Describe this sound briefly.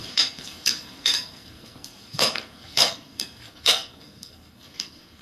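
Metal spoons clinking against ceramic bowls and a pan during a meal.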